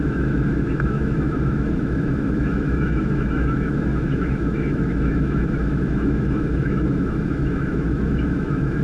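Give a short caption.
Steady cockpit noise of a Gulfstream G550 jet on approach: a low rumble of airflow and engines with a steady higher hiss.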